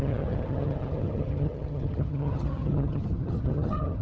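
Heavy wind buffeting on an action camera's microphone while riding an electric mountain bike at speed, with a steady hum that fades out a little past two seconds in.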